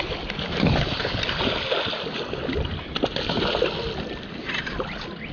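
Water sloshing and splashing around a small fishing boat, with wind on the microphone, a thump about a second in and scattered small knocks and clicks.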